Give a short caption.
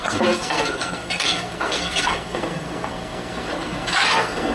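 Dog eating popcorn from a plastic bird-feeder tray, its muzzle knocking and rattling the tray in a string of irregular clatters.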